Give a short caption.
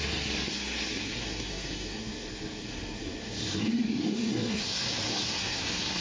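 2007 Jeep Wrangler JK's 3.8-litre V6 engine revving up and down several times as the Jeep pushes through deep mud, over a steady hiss.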